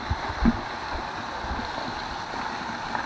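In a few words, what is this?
stream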